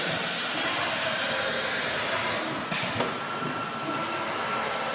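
CNC router with an automatic tool changer running: a steady high hiss and whine, broken about three seconds in by a short, sharp burst of hissing, after which a fainter steady hiss and a thin steady tone carry on.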